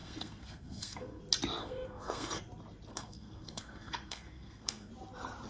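A person chewing and biting food close to the microphone, with irregular short clicks of the mouth and food.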